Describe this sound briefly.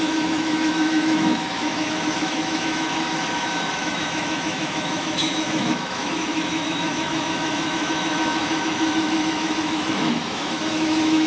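ColorSpan 72UVR UV wide-format printer printing: the print-head carriage travels back and forth across the roll, its motor humming over a steady machine whir.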